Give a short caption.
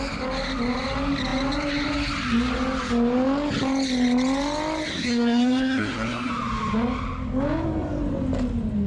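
A car engine held at high revs, its pitch rising and falling as the throttle is worked, over the steady squeal and hiss of tires skidding through a drift.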